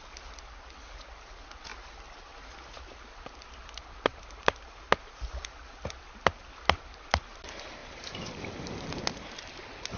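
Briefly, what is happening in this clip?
Sharp chopping strikes of a blade into firewood.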